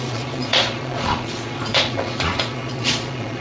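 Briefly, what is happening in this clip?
A golden retriever and a beagle puppy play-wrestling on a laminate floor: irregular sharp scuffles and taps.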